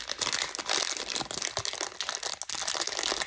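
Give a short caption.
Clear plastic candy bags crinkling as they are handled and squeezed, in bursts broken by short pauses.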